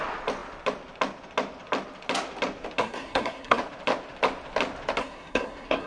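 Steady rhythmic tapping, about three sharp strikes a second.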